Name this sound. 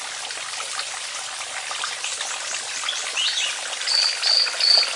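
fountain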